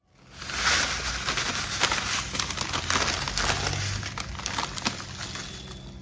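Dry, crisp kunafa vermicelli poured from a crinkling plastic packet into a glass bowl: a dense rustle of strands pattering onto the pile, with many small ticks, tapering off near the end.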